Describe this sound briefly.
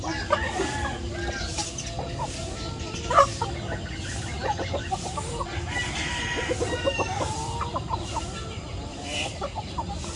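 A flock of chickens, hens and roosters, clucking and calling in short scattered calls as they feed.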